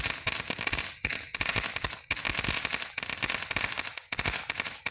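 Little Shark crackle-bomb firework crackling and popping without a break: a dense, rapid crackle with brief dips about once a second.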